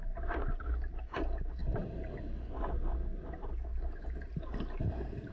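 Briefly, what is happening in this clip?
Underwater sound picked up by a diver's camera: a steady low rumble and rushing water movement, broken by many sharp clicks and knocks, while a speared common carp is handled on the shooting line.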